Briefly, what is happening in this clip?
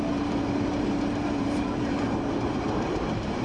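Cabin noise of a 2016 Volkswagen Golf GTI at about 118 mph.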